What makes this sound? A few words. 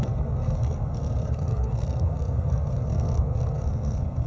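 car road noise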